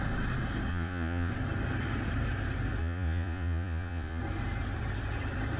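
Union Pacific intermodal freight train cars rolling past at speed: a steady rumble of steel wheels on rail.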